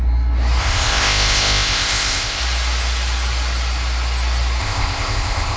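Steam locomotive No. 40 venting steam: a loud, steady hiss that starts suddenly about half a second in and holds, over a low steady hum.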